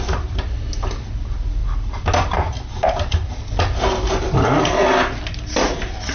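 Plastic model parts handled and rubbed together, with scattered clicks and scrapes as a rubber-tyred wheel is pressed onto the rear axle of a plastic RC compactor model.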